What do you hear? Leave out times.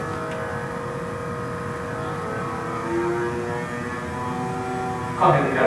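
Steady whirring hum of the small electric fan in a MindFlex EEG game that blows a foam ball into the air, with some of its tones shifting in pitch from time to time. It is heard as played back over room speakers.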